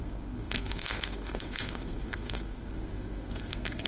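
Thin clear plastic packaging crinkling as it is handled. A cluster of sharp crackles runs for about two seconds, followed by a few softer ticks near the end.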